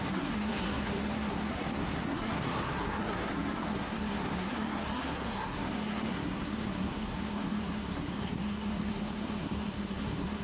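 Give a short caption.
Two motorcycles idling steadily, a Honda CB1100 EX and a Honda PCX125 scooter, one of them fitted with a White Knight aftermarket muffler.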